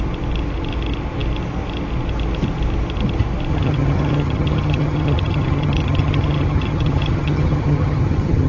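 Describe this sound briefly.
Car engine and road noise heard from inside the cabin.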